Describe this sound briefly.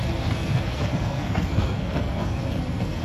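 15-inch-gauge steam train passing close by.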